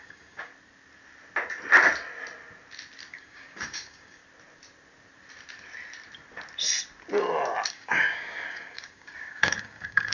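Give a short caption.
Light metallic clicks and clinks of steel valve springs and spring caps being handled and seated by hand over the valve guides of a Triumph T120R cylinder head. The clicks come in scattered clusters with quieter gaps between.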